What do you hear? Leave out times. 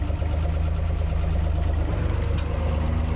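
UTB 445 tractor's four-cylinder diesel engine running steadily, heard from inside the cab.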